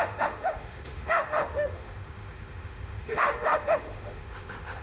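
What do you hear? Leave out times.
Sulphur-crested cockatoo giving short dog-like barks, mostly in quick groups of two or three, as it raises its crest and spreads its wings.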